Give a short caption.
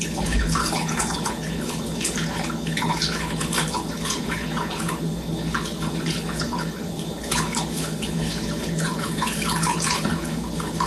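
Pineapple and cucumber juice dripping and trickling from a hand-squeezed cheesecloth bag into a plastic pitcher, in scattered small drips over a steady low hum.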